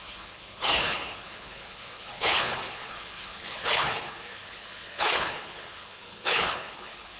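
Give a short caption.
Steam locomotive 3801, a two-cylinder NSW C38 class Pacific, getting under way.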